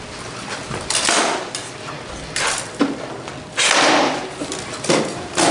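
Rattan weapons striking a shield and armour in armoured combat: about six sharp cracks and thuds, unevenly spaced. The loudest blow comes a little over three and a half seconds in.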